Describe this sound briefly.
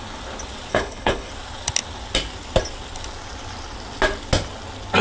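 A spoon clinking and knocking against a cooking pan while boiled green gram is stirred into a thick masala: a dozen or so sharp clinks at uneven intervals, some in quick pairs.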